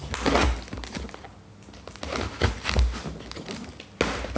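Packing tape on a cardboard box being slit with a knife and pulled back off the flap: a run of short scratchy rips and crinkles, with a sharper, louder one about four seconds in.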